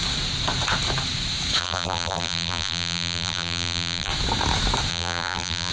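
Picture book being handled and its page turned: faint paper rustles and scattered light clicks.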